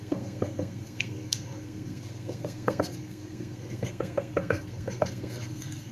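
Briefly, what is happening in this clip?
Drawing strokes on paper.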